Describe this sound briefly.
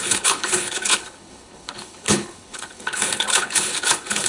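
Monroe L series adding machine cranked through repeated subtractions in a division: runs of rapid mechanical clicking and clattering from the crank and gearing.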